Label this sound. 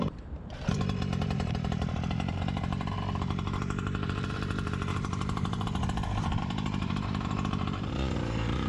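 RC truck engine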